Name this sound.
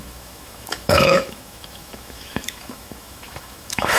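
burp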